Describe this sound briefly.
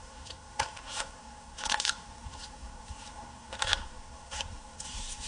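Metal spatula and cake scraper spreading and smoothing whipped cream on a cake.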